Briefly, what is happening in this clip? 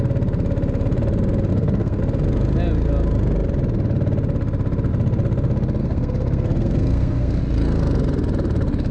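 Small air-cooled gasoline engine on a jon boat's stern running steadily under way, with wind and water rush over it.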